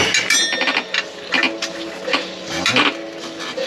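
Metal clinks and knocks as a bolt and washers are worked by hand into the lower mount of a rear gas shock absorber on a van's axle, with one ringing metallic clink about half a second in and several duller knocks after it.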